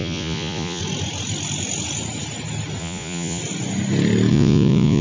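Diesel truck engines and tyres on the road as a log-laden truck pulls away. About three and a half seconds in, a louder, steady engine drone comes in as another truck draws near.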